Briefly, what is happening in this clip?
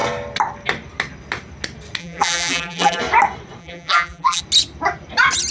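Puppy barking in high, short yips.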